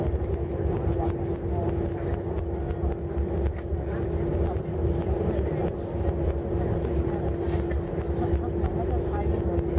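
Airliner cabin noise during the landing rollout: a steady low rumble of engines and runway with one held hum running through it.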